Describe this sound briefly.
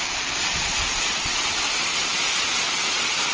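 A waterfall cascading over rock ledges.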